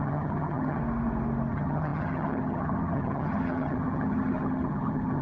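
Sea-Doo Fish Pro personal watercraft engine running steadily at low speed, a constant low drone over the rushing of water.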